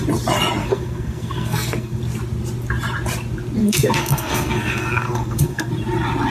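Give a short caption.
Water boiling in a large aluminium pot, bubbling with many small pops, over a steady low hum.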